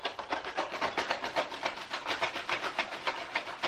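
A plastic poly mailer being shaken rapidly and steadily beside the ear: the plastic crinkles and the contents rattle inside with each stroke.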